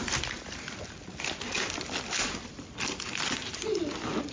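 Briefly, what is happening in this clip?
Wrapping paper being torn and crinkled off a gift box, in irregular rips and rustles.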